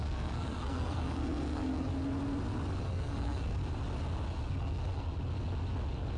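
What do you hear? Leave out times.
Yamaha MT-07 motorcycle's parallel-twin engine running at road speed under a heavy, steady rush of wind noise on the microphone.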